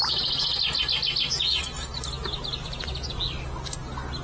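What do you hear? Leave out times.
Small birds singing around open water: short high chirps throughout.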